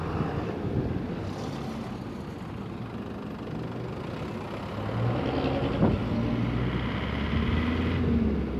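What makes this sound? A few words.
truck engine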